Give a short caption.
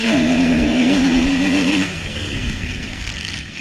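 Motocross dirt bike's engine revving up and down as it is ridden hard round a dirt track, its pitch rising and falling with the throttle and gear changes.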